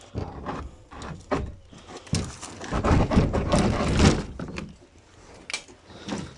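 Rustling and scraping of a leather-sleeved denim jacket brushing against the phone, with a few sharp knocks, loudest from about two and a half to four seconds in.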